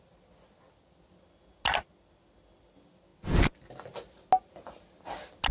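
A few sharp clicks and knocks: a loud double click about one and a half seconds in, a short rustling swell just past halfway with faint ticks after it, and a last sharp click near the end.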